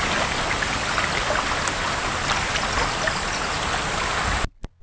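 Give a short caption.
River current rippling and splashing steadily around a sit-on-top kayak.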